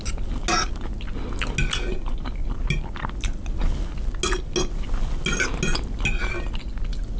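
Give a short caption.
A metal fork scraping and clinking against a square plate in irregular strokes as leftover food is gathered up, with chewing between the strokes.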